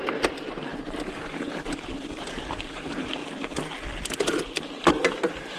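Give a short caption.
Mountain bike riding a rough dirt trail: wind on the microphone and rolling tyre noise.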